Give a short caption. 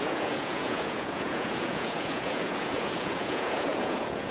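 Lead locomotive's horn sounding a several-note chord for a grade crossing.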